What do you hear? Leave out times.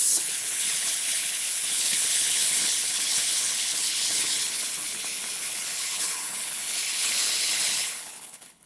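Handheld Vanitha Icon pencil firework burning.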